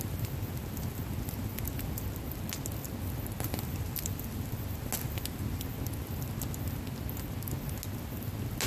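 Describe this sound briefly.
Wood bonfire burning, a steady low rush of flame under scattered sharp crackles and pops from the burning sticks.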